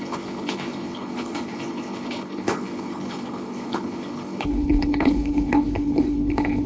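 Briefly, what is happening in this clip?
Scattered light taps and clicks as cats move around and against a clear glass vase lying on its side, over a steady low hum.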